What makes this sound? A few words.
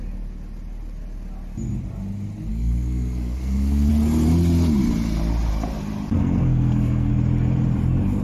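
car engine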